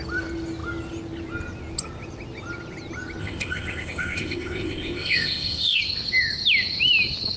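A seriema calling far off, a faint, even series of short notes about two a second. About four and a half seconds in, a steady high insect buzz starts and a green-winged saltator sings four or five loud downslurred whistles.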